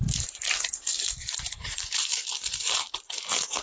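Plastic packaging of a mail-order parcel being torn open and crinkled by hand: irregular crackling and tearing, with a soft thump shortly after the start.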